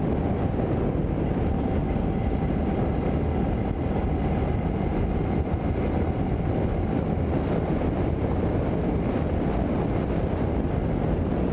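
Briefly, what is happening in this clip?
Motorcycle engine running at a steady cruising speed, with wind rushing over the GoPro's microphone, a dense even rumble that does not change.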